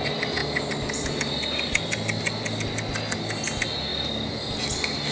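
Gray or fox squirrel gnawing on a nut: a quick, even run of sharp chewing clicks, about six a second, that stops about four seconds in, over a steady high drone of insects. This chewing is a sign of a feeding squirrel in the treetops.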